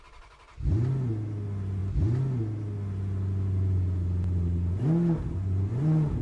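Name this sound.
car engine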